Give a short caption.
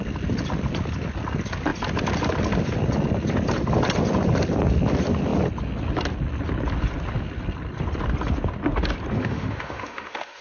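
Canyon Spectral enduro mountain bike descending a dirt forest trail at speed: wind buffeting the microphone and knobby tyres rumbling over the ground, with many short rattles and knocks from the bike over bumps.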